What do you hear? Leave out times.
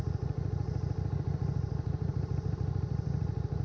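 Motorcycle engine running at a steady speed, a rapid even pulsing.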